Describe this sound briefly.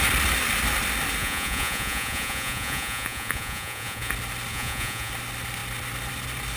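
Motorcycle engine running at road speed, with heavy wind buffeting on the microphone.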